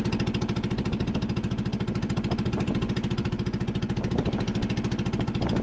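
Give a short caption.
A small boat's engine running steadily at a constant speed, close by.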